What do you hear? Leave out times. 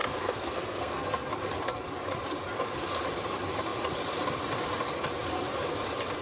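A train running along its track: a steady rolling clatter of wheels on rails.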